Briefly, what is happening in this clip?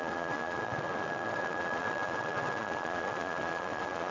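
Helicopter turbine engine and rotor running steadily, heard from inside the cabin.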